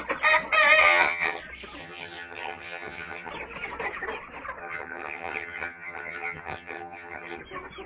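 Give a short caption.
A flock of black Australorp hens clucking continuously while feeding. Three louder, drawn-out calls stand out.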